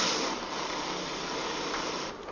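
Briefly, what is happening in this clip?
Cordless drill driving a long screw into an observation hive's pine side panel.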